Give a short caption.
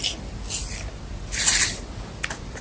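Small plastic containers of sequin glitter being shaken and tapped out, the sequins and plastic rattling in short bursts of quick clicks.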